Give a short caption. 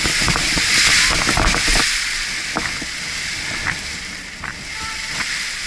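Wind rushing over the action camera's microphone in gusts, with the nylon canopy and lines of an Edel Power Atlas paraglider rustling and crackling as the wing is kited on the ground.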